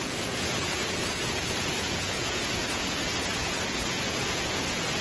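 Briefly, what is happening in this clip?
Rushing water of a mountain stream and its small waterfalls, a steady hiss.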